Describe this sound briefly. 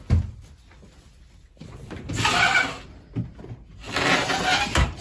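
A mirrored wardrobe door being handled.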